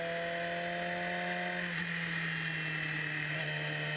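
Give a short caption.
Yamaha YZF-R6's inline-four engine running at road speed, its pitch climbing slowly in several long pulls and dropping back between them.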